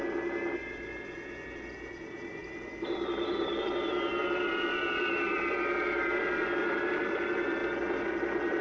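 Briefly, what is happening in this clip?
Steady drone of massed bomber piston engines from a TV soundtrack, heard through a TV speaker.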